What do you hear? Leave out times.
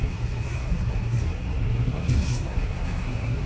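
Steady low hum throughout, with a few faint, irregular light clicks and rustles as fabric is handled and set under the presser foot of a sewing machine.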